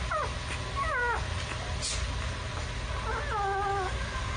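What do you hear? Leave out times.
Newborn puppies whimpering and squeaking in short, high, cat-like cries.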